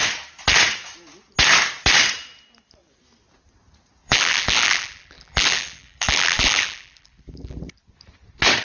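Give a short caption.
Semi-automatic carbine firing a string of sharp shots, mostly in quick pairs and short groups with pauses between as the shooter moves between positions. It opens with the shot timer's short start beep.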